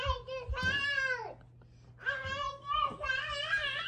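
A toddler singing out in a high, wavering voice: two long sung phrases with a short pause between.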